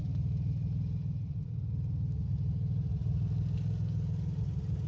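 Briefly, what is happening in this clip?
Chevrolet Beretta's 60-degree V6 through a custom 2.5-inch exhaust with a fiberglass-packed muffler.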